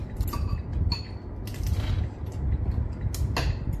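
Spoons and bowls clinking and tapping lightly several times at the table, over a low steady hum.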